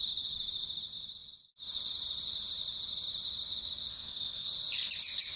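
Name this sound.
insects and birds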